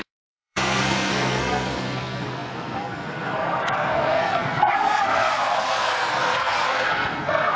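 Car drifting: engine running hard and tyres squealing and skidding on asphalt, the squeal growing stronger and wavering in pitch from about halfway on. The sound drops out completely for half a second about half a second in.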